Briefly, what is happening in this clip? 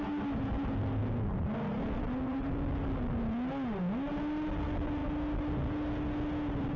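Quadcopter drone's propeller motors whining as heard from its own onboard camera, a steady hum whose pitch dips briefly a few times as the throttle changes.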